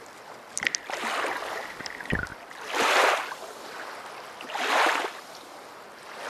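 Wader-clad feet sloshing through shallow muddy pond water, one splashy swell with each stride about every two seconds, with a small knock about half a second in.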